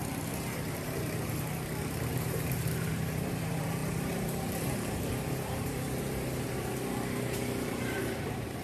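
An engine running at a fairly steady pitch for several seconds, fading near the end.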